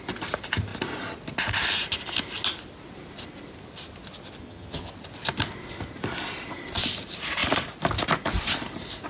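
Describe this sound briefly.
A square sheet of origami paper being folded and creased by hand: irregular rustling, sliding and sharp creasing strokes as fingers run along the folds.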